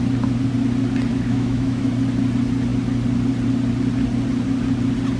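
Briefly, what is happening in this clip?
A steady low machine hum with a constant pitch.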